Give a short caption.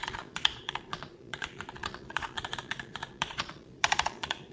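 Typing on a Varmilo Manilo 65% mechanical keyboard, stock and unmodified, with Gateron G Pro 2.0 Silver linear switches, double-shot ABS keycaps and Typecool sound dampening.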